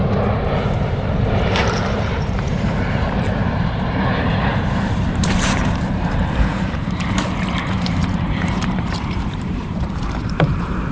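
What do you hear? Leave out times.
Steady rumbling wind noise on the microphone over open, choppy water.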